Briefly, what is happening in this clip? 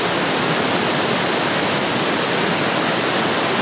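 A wide curtain waterfall pours over mossy rock into churning white water below, making a steady, even rush of falling and tumbling water.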